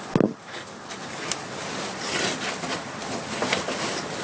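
A sharp knock just under half a second in, then faint rustling and a few light ticks of a hand working the mounting screw of a 49cc mini dirt bike's carburettor.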